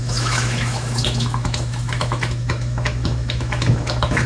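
Thick tomato meat sauce bubbling in a stainless steel pan on the cooktop: scattered, irregular soft pops and ticks over a steady low hum.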